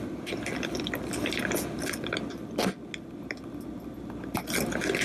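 Disposable plastic piping bag crinkling and crackling as it is squeezed to pipe cream, with scattered small clicks and one sharper click about three seconds in.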